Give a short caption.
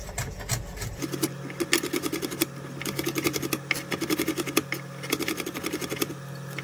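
Kitchen knife chopping garlic cloves on a cutting board: a long run of quick, sharp taps.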